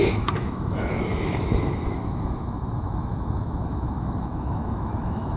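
A short sniff close to the microphone just after the start, followed by a small click. After that there is only a quiet, steady background hiss.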